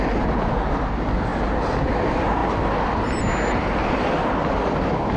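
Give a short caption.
Steady vehicle and road noise, continuous and without pauses.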